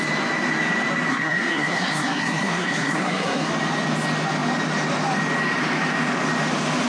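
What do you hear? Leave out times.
A Montreal Metro Azur rubber-tyred train heard from inside the car as it runs from the platform into the tunnel: a loud, steady running noise that grows slightly louder.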